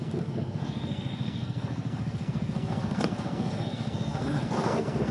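An engine running steadily, a low, rapid, even throb.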